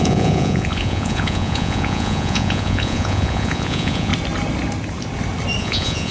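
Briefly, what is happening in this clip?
Commercial cooking at a gas-fired pot.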